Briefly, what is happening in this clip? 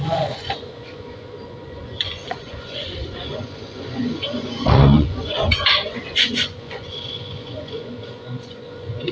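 Scattered metal clinks and knocks from work on a steel angle-iron gate rail.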